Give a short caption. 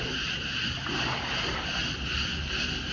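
Swimming-pool water splashing and lapping as a child swims, over a steady high hiss.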